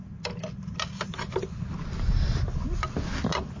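Scattered light clicks and knocks of metal tools and engine parts being handled, as a diesel fuel pumping unit is worked against the wiring harness, over a low steady hum.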